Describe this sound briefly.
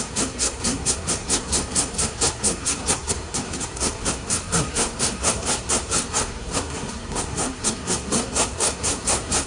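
A light green pencil hatching on toned paper.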